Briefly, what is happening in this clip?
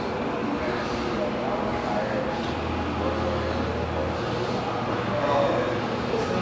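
Indistinct background voices over a steady low hum.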